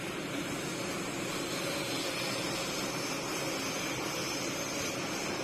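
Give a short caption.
Cabin noise of an MTR M-train electric multiple unit running at speed in a tunnel: a loud, steady rumble and hiss of wheels on rails and running gear, with a faint steady hum underneath.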